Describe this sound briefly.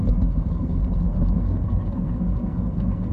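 HO-scale model train running along the track with a steady low hum.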